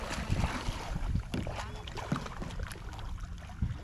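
Wind rumbling on the microphone over open water, with scattered small knocks from a kayak.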